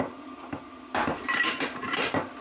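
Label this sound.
hammer and drift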